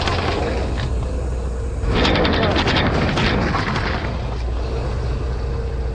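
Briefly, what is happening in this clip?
Wind buffeting the microphone of a camera mounted on a moving Suzuki Burgman Street EX 125 cc scooter, over a steady low rumble of the scooter running.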